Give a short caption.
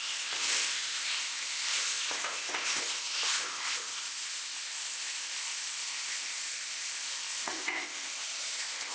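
Masala-coated chicken pieces sizzling as they fry in a pan, stirred with a spatula that scrapes and knocks now and then.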